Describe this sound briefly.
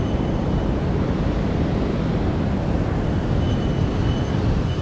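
Mountain stream running high after rain: a steady rush of water.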